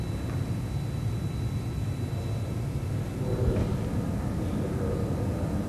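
Amplified directional boom-microphone audio: steady hiss and low rumble. About three and a half seconds in and again near the end, a faint muffled sound rises out of the hiss, which the investigators take for an unexplained man's voice.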